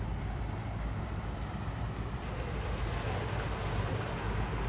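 Steady outdoor noise of wind on the microphone and water, with a low hum from a river cruise boat passing at a distance. The hiss gets brighter about two and a half seconds in.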